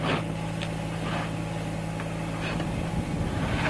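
Small farm tractor's engine running steadily at idle, turning rougher about three seconds in, with several short scuffs and knocks on the wooden roof boards.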